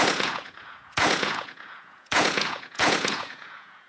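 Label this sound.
pistol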